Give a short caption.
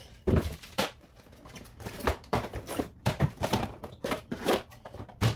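Cardboard box being opened and its packed contents handled: a string of irregular knocks and thuds from cardboard and parts, with rustling of packaging between them.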